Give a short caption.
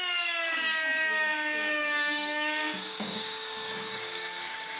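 Small hand-held rotary tool with a small disc attachment, whining at high speed as it is worked along the edges of black-painted steel parts, wearing the paint off to weather them. The whine wavers in pitch as it presses on the metal.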